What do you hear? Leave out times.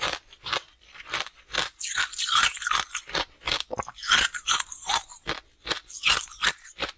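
Close-miked crunching and chewing of ice blocks coated in green powder: rapid, irregular crunches, broken by a few brief lulls.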